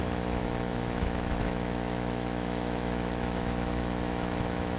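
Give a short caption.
Tweaker 180 FPV racing quadcopter in flight, heard through its onboard camera feed: a steady electric buzz of motors and hum, made of many fixed tones over a noisy hiss.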